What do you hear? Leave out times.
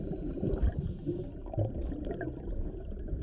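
Underwater sound from a diver's camera.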